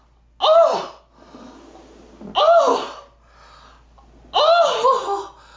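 A man's exaggerated, anguished vocal cries. Three loud wails, each rising then falling in pitch, come about two seconds apart, with audible breaths drawn in between.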